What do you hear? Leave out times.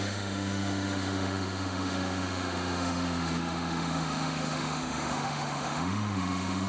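Oliver 880 farm tractor engine pulling a weight-transfer sled at full throttle.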